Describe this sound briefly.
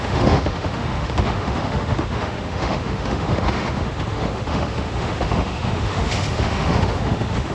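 Wind rushing over the microphone of a motorcycle moving at highway speed, with engine and tyre noise mixed in as a steady rush.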